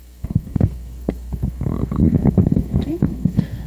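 Handling noise from a handheld microphone as it is passed from one panelist to another: a string of knocks, bumps and rustles picked up through the mic itself.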